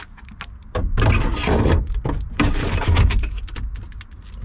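Clicks, knocks and scraping of plastic and metal as a Pioneer car stereo head unit is handled and slid into the dash opening, with two longer scraping stretches about one and two and a half seconds in.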